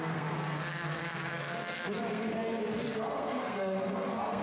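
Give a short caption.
Engines of several compact stock cars racing on an oval track, their pitch rising and falling as they pass.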